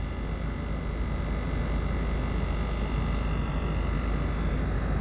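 Steady engine and tyre noise of a car driving slowly along a rough road.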